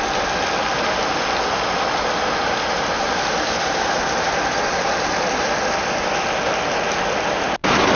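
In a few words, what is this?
background noise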